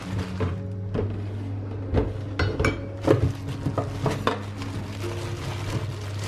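Kitchen handling noise: a plastic bag rustling and crinkling around a savoy cabbage, with sharp clicks and knocks of a knife on a stainless steel draining board, over a steady low hum. The clicks come thickest in the middle of the stretch.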